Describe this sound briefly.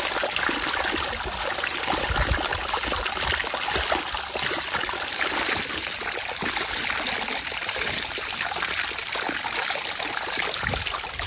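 Running water splashing and trickling over a bunch of fresh green herbs as they are rinsed by hand.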